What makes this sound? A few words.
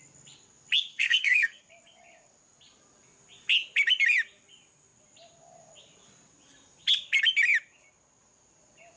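bulbul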